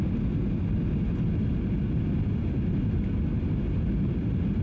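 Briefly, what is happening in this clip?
Steady cabin noise of a jet airliner on its landing approach: the engines and the air rushing past the fuselage, heard from inside the cabin as an even, low noise.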